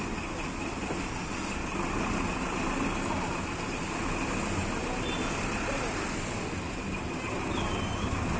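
Steady street traffic noise: a continuous hum of vehicle engines, heaviest in the low end.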